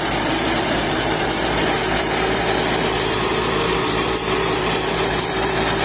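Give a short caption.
Tractor-driven thresher running steadily under load, its beater drum churning the straw being fed in, over the Fiat 480 tractor's diesel engine.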